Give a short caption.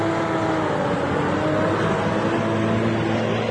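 A 4x4 pickup's engine working hard through deep snow.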